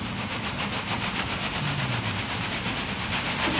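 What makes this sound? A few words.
pom-poms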